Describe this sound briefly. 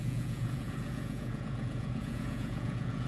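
Transnet class 43GE and 44GE diesel-electric locomotives pulling a loaded freight train away, their engines running under power with a loud low drone.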